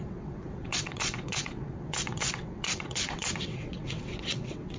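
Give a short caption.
Textured nonwoven nail wipe rubbed over the nails and palm to wipe off nail remover.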